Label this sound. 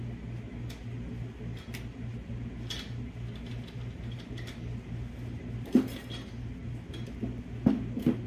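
clutch plates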